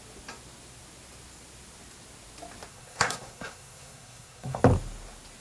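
A few light clicks and then a louder knock with a dull thud near the end, from trailer hub parts being handled on a wooden workbench; otherwise near quiet.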